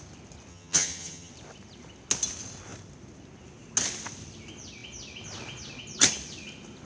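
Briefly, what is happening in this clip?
18-inch Ozark Trail machete chopping through brush and wild rose stems.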